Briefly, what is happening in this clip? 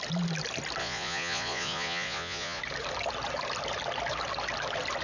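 Shallow creek water trickling and splashing over rocks, faint and steady.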